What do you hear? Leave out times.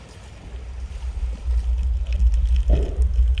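Sea water moving.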